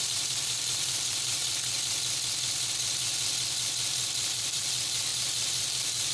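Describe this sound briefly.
Lego pneumatic inline-12 engine running fast, a steady hiss of compressed air with a quick, even clatter of its pistons and valves.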